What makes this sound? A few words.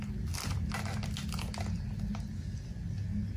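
plastic packaging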